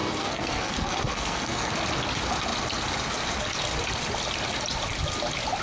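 Steady hiss-like outdoor background noise with faint scattered ticks, starting and cutting off abruptly.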